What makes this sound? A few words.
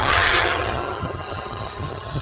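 model jet turbine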